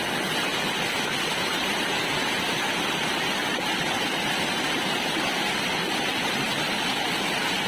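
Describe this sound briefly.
Rocky forest stream rushing over boulders and small cascades: a steady, even rush of running water.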